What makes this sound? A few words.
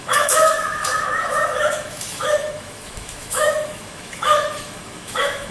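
dog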